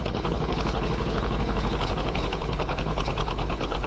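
1943 John Deere Model B's two-cylinder engine running steadily, its exhaust popping in a rapid, even beat from the upright stack.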